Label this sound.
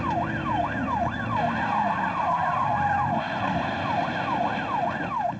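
siren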